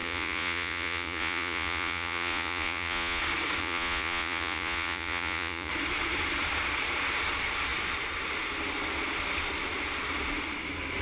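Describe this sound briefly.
A street luge rolling fast on asphalt, its wheels on the road and the wind rushing over the board-mounted microphone: a steady rushing noise with heavy rumble.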